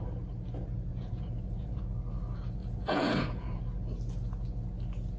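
A single short, forceful cough from a person about two and a half seconds in, over a steady low hum.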